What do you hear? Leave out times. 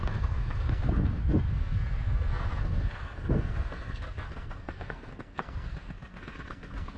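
Skis scraping along slushy spring snow while being towed up a T-bar surface lift: a continuous rough rumble, broken by several short thumps over bumps in the track.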